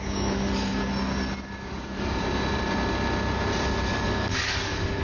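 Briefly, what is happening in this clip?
MF88 Paris Métro train running, with a steady rumble and a motor whine.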